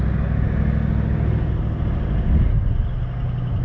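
Four-wheel-drive vehicle's engine running steadily as it drives along a soft sand track, with tyre and road noise, easing slightly near the end.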